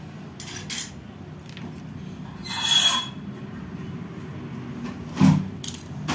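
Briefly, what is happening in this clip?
Bench handling noises as the soldering iron and cable are picked up.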